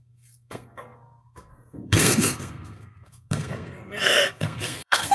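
A boy laughing, with a few faint scattered knocks before it.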